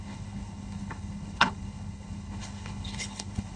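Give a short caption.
Small tool-handling sounds over a steady low hum: a knock as a screwdriver is set down on the bench.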